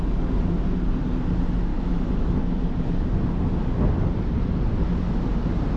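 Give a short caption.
Wind buffeting the microphone over the rush of the sea and a steady low hum from the Sunflower ferry's engines.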